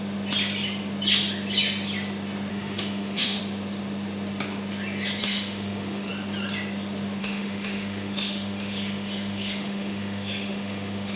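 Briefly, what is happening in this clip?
A metal spoon clinks and scrapes against ceramic bowls, along with mouth sounds of eating: chewing and smacking.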